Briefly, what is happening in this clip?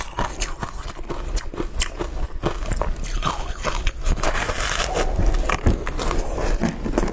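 A person biting and crunching through a block of frozen matcha ice, a dense run of crisp cracks as the ice breaks between the teeth, with chewing in between.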